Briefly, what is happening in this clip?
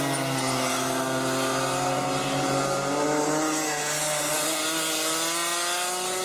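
Racing kart engines buzzing as several karts lap the track, their pitch rising and falling as they accelerate and brake.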